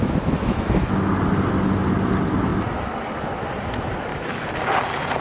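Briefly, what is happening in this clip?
Toyota Troop Carrier driving on the road, its engine running with a note that shifts in pitch a few times, under heavy wind and road noise buffeting a microphone mounted outside the vehicle.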